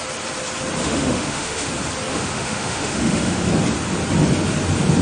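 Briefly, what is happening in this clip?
Heavy rain falling as a steady hiss.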